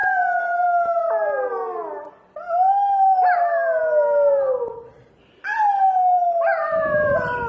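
A puppy howling: three long howls, each sliding down in pitch, with short breaks between them.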